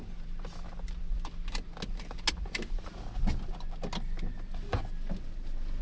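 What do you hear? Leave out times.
A bus engine running with a steady low drone, heard from inside the vehicle, with frequent short rattles and knocks over it.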